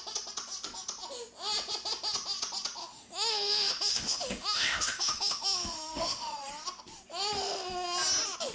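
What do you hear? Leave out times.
Baby laughing hard in repeated bursts of belly laughter, set off by screams.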